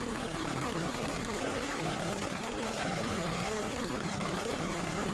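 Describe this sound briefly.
Quadcopter's electric motors and propellers running in flight, picked up on the airframe: a steady low hum under a dense rushing noise.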